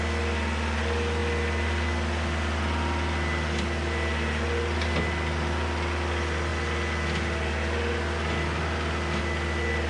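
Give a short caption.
Compact loader tractor's diesel engine running steadily under load while spreading soil, with a thin steady high whine above the engine note; the note shifts slightly a couple of times.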